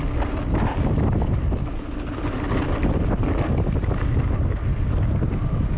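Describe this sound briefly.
Wind buffeting the microphone of a camera carried on a bicycle during a fast downhill ride, a loud, steady rush with many short knocks and rattles from riding over the road surface.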